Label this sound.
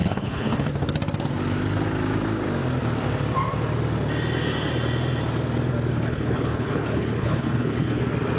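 motorcycle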